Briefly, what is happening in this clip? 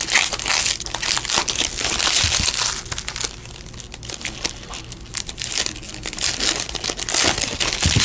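Foil trading-card pack wrappers crinkling and tearing as packs are ripped open by hand, in busy bursts with quieter pauses between.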